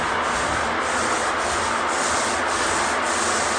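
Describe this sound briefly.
Paint roller loaded with thick, sticky resin shower paint being rolled over a fiberglass shower wall.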